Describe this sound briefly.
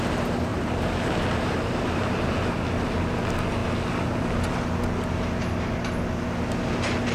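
The engine of a tow tractor running steadily with a low, constant hum as it slowly hauls a shrink-wrapped subway car on a wheeled transporter.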